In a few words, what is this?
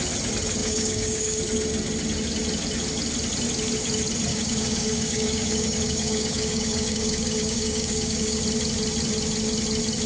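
paper machine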